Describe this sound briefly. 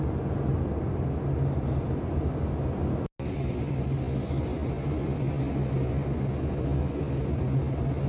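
A large engine droning steadily, with a noisy rush over it.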